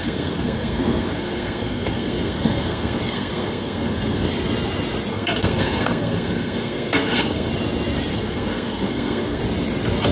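Pot of lotus root and pork bone soup simmering on a gas stove, a steady bubbling hiss. A few sharp metal clinks sound about halfway through and near the end.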